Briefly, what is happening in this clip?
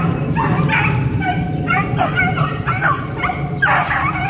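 Rabbit hounds baying and yelping in chorus on a swamp rabbit's trail, with short, overlapping high calls following one another without a break.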